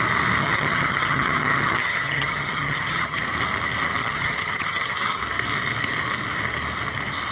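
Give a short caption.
An 00 gauge model Stroudley Terrier tank locomotive running along the track with a train of wagons: the steady whirring hiss of its small electric motor and wheels, with a few faint clicks.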